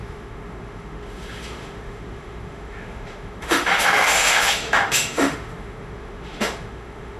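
Refrigerator door ice dispenser dropping ice into a mug: a loud rattling rush for about a second halfway through, then a few short clatters of cubes, and one more near the end.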